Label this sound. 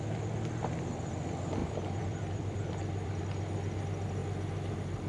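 vehicle engine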